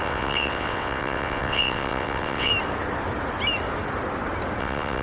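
Four short, high-pitched calls from an animal, about a second apart, over a steady background hiss.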